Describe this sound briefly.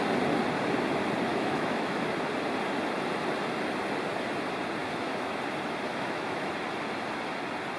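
Sea surf breaking and washing over a rocky, pebbly shore.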